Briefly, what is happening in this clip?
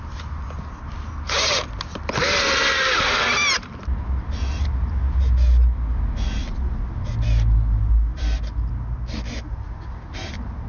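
Makita cordless drill-driver driving screws into wooden formwork boards: a short spin of the motor.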